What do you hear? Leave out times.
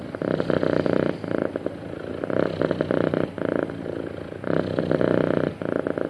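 Domestic cat purring steadily up close.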